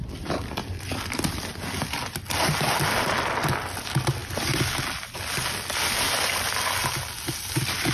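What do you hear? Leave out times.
A soap-soaked sponge being squeezed by hand.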